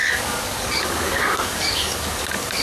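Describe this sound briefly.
Rainbow lorikeets feeding, giving scattered short chirps and chattering calls.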